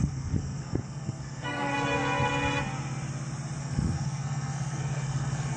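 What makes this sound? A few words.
train horn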